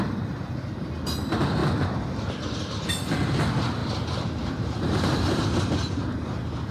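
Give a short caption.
The steel wheels of an intermodal freight train's cars roll past close by on the rail.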